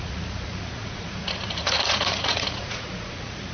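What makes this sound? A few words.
fishing line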